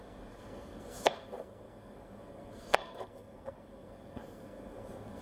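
Kitchen knife cutting through a lime and striking a plastic cutting board: two sharp knocks, about a second and a half apart, each with a lighter tap or two after it.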